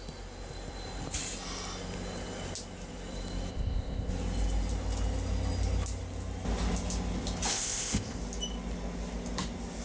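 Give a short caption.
Passenger train running close by: a steady low locomotive hum with rail and wheel noise.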